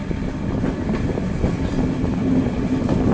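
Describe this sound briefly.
Renfe Serie 442 electric train running along the line: a steady rumble with clatter from the wheels on the rails and a steady hum.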